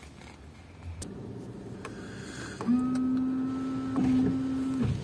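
Ford Fusion's windscreen wiper system running: a steady electric motor whine that starts about two and a half seconds in and cuts off about two seconds later, with a knock partway through.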